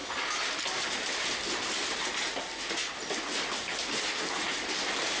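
Shelves and their contents rattling and clattering as an earthquake shakes the building: a dense run of many small knocks over steady noise.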